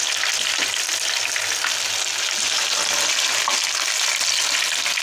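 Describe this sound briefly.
Tahu bacem, tofu pre-boiled in spiced palm-sugar broth, frying in hot oil in a pan: a steady sizzle full of fine crackles.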